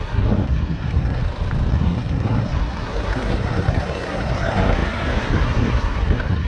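A motor vehicle passing on a street; its hiss swells about three seconds in and fades near the end. Wind rumbles on the microphone throughout.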